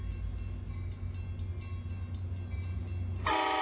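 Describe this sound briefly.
A train passing close by with a heavy low rumble, broken by two short horn blasts.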